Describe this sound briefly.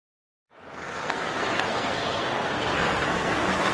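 Dead silence.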